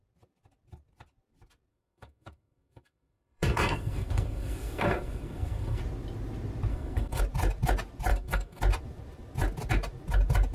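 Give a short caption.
A crinkle-cut knife slicing carrots on a wooden cutting board.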